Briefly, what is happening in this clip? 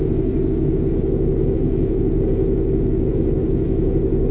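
Alexander Dennis Enviro 400 Trident double-decker bus heard from the upper deck: the engine and drivetrain make a steady low drone with a humming note that holds one pitch, without revving up or down.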